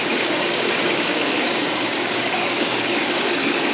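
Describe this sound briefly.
Baxter and Sons hydraulic elevator coming down to answer a hall call: a steady rushing hiss.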